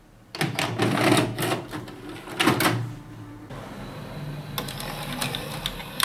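VHS video cassette recorder's tape transport loading a cassette: a clatter of clicks and clunks from its gears and levers, then a steadier mechanical run with a faint high whine. It ends with a few sharp clicks.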